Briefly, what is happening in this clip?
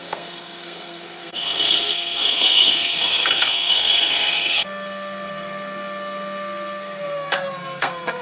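Shop machinery and wooden knocks.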